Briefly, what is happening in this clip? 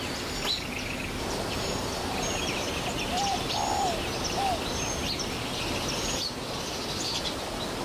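House sparrows chirping. A dense chorus of chirps over a noisy background.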